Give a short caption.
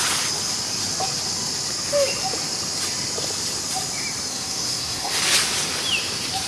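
Outdoor ambience: a steady high-pitched hiss with scattered faint clicks and short chirps.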